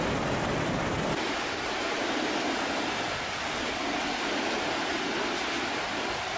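Steady rush of ocean surf. About a second in it cuts abruptly to a quieter, thinner wash without the low rumble.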